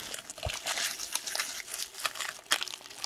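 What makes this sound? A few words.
foil wrapper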